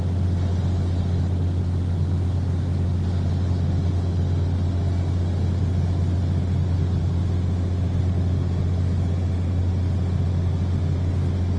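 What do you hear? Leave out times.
A boat's engine running steadily under way, a constant low drone with the wash of the wake churning behind the hull.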